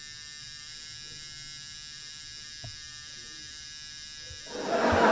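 A steady electric buzz with many even overtones. Near the end, much louder crowd chatter and laughter cuts in.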